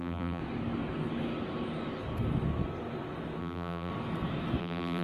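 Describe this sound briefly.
Airbus A321neo's Pratt & Whitney geared turbofan engines running at taxi power.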